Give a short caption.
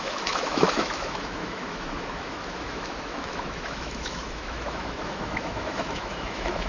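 River water flowing steadily over a riffle, an even rushing hiss.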